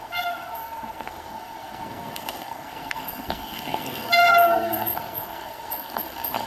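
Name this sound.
horn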